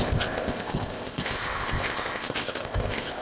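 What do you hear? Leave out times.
Horse's hooves striking a sand riding-arena surface as it is ridden around the school, mostly at a trot, making a run of irregular clicks and thuds. A few low rumbles come through along the way.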